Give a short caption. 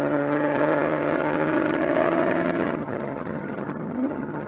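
Holden Commodore V8 race car engine heard from inside the cockpit at racing speed. It climbs in pitch under acceleration.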